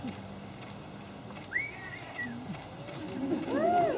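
Wedding guests whooping and beginning to cheer at the couple's kiss: one high whoop about two seconds in, then several voices rising together near the end.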